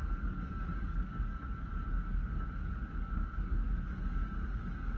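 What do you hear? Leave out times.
Toyota Land Cruiser FZJ80's straight-six engine running at low trail speed over a rutted dirt track: a steady low rumble with a few louder jolts from bumps, and a thin steady whine above it.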